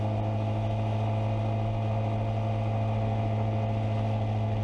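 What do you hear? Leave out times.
Motorcycle engine running steadily under way.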